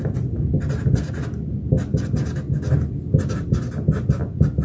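Felt-tip marker writing on paper: a run of short, irregular scratching strokes as letters are written.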